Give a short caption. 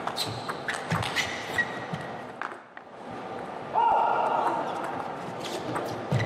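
Table tennis rally.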